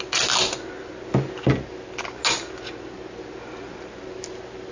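Seal on a small cosmetic pot being pulled off by its tab: a short scratchy rip about half a second in, then three light clicks and taps over the next two seconds.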